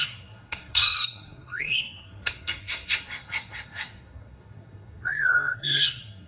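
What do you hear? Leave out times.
Indian ringneck (rose-ringed) parakeet giving loud, shrill squawks in quick runs of several calls each.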